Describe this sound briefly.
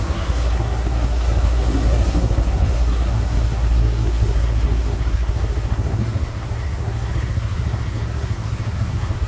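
Yamaha R15 V3's 155 cc single-cylinder engine idling on its stock exhaust after a cold start, a steady low pulsing.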